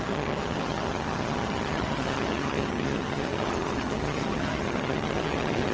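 Steady city street din: a continuous wash of traffic noise with a faint steady hum under it.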